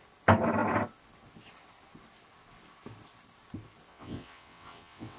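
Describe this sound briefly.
Wooden spatula stirring chicken keema and tinda pulp in a steel wok over a faint sizzle, with soft knocks of the spatula against the pan.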